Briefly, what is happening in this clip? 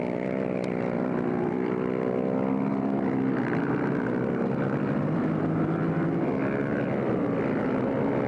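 Racing quad (ATV) engine running hard at high revs, its pitch dipping and climbing over and over with the throttle.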